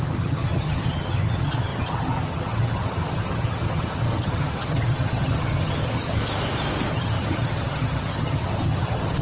Radojewo, Poznan city limits - horses pen
three horses spending thier Sunday in an untended orchard, moving little, chewing tussocks of grass.
Poznan, Poland, 12 July